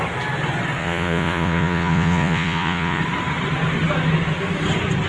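A vehicle engine running steadily, with street noise.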